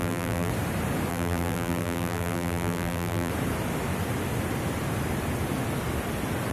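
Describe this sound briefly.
A fast mountain river rushing through white-water rapids over boulders: a steady, unchanging rush of water.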